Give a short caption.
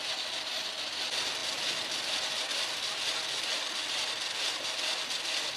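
Chain-and-sprocket drive of a motorised rotisserie grill rattling steadily as it turns the skewers.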